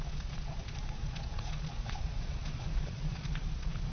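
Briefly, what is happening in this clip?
Dry lakebed mud crackling and popping as it melts into glass under a point of sunlight focused by a large Fresnel lens: scattered sharp ticks and pops, over a steady low rumble.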